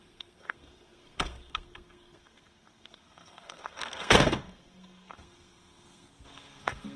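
Scattered knocks and clunks, with one loud, heavy thump about four seconds in and a few sharper clicks near the end.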